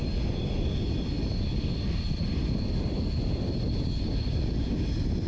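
Indian Railways express train running at speed, heard from outside the coach side: a loud steady rush of wind on the microphone mixed with the rumble of wheels on the rails, and a steady high whine above it.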